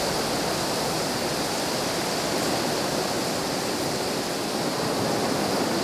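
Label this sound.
ocean waves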